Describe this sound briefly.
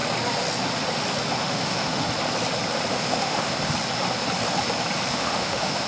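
Water of a small stream and waterfall running steadily over rocks, as a continuous hiss with a steady high-pitched edge.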